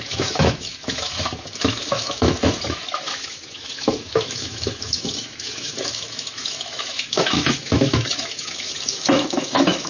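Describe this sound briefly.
Kitchen tap running into a stainless-steel sink, with irregular splashes and knocks as things are rinsed under the stream.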